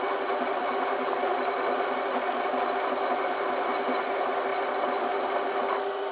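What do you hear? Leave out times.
Small metal lathe running with a steady tone while a flat hand file rasps against the spinning copper pipe.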